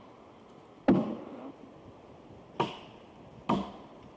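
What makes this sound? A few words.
saw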